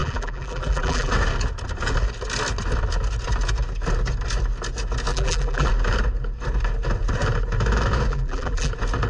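Prairie dogs scrabbling on a wire-mesh cage floor right beside the microphone: a dense run of scratching and clicking over a low rumble.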